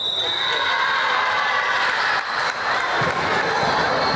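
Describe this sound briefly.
Basketball game sounds in an echoing gym: a ball bouncing on the hardwood court, with players' and spectators' voices and calls going on throughout.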